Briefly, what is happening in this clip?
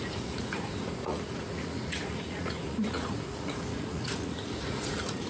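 Close-miked chewing and biting of breaded, fried chicken coxinhas: irregular mouth clicks and smacks, with a few louder ones, over a faint steady hum.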